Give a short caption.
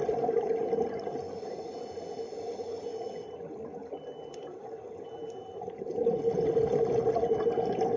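Scuba diver breathing through a regulator underwater.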